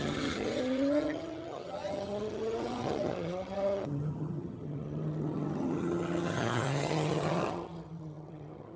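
McLaren supercars' twin-turbo V8s accelerating hard away one after another, the engine note rising in pitch as each pulls through the gears. There is a shift about three seconds in. The sound drops away in the last second or so.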